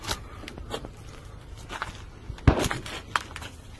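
Footsteps crunching over rubble and broken wood, a series of sharp cracks and crunches, the loudest about two and a half seconds in, over a low steady rumble.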